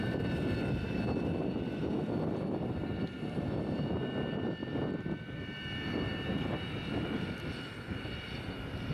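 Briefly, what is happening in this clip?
Vario Schweizer 300C large-scale electric model helicopter with a Kontronik electric drive, flying past: a steady high whine from the motor and drivetrain over the rush of the rotor.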